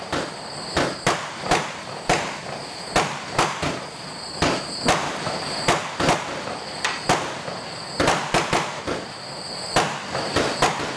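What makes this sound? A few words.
fireworks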